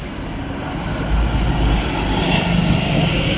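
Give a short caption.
Hitachi Class 800 Azuma bi-mode train passing close at low speed on diesel power: the steady rumble of its underfloor engines and wheels on the rails.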